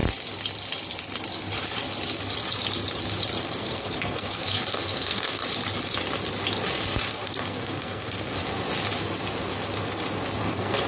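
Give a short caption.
Chopped onion and green chilli sizzling in hot oil in a non-stick pan while a spatula stirs and scrapes.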